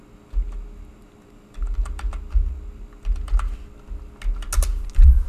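Typing on a computer keyboard to log in to a Windows machine: irregular keystrokes in quick runs, starting about half a second in.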